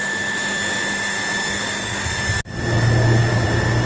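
Steady electric hum of the pool's circulation pump running, which feeds water through a wood-fired heater coil. The sound cuts out abruptly about two and a half seconds in and returns louder, with a deeper steady hum.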